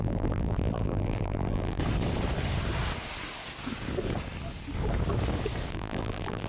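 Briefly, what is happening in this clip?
Strong wind buffeting the phone's microphone over rough surf churning and breaking around the wooden pier's pilings.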